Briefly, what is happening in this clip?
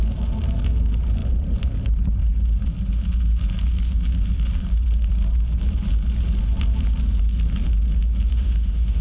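Loud, steady low rumble of wind on the microphone of a moving bicycle, with rolling tyre noise from the ride.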